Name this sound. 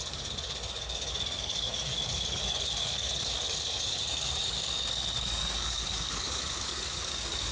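model steam locomotive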